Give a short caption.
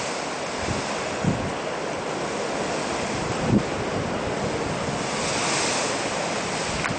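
Steady wind rushing over the microphone outdoors.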